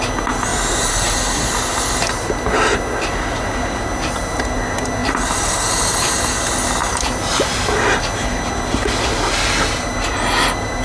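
Two soft airy hisses a few seconds apart, each starting just after a light click: a vape mod firing a freshly built NiFe30 coil in temperature control, about 25 W.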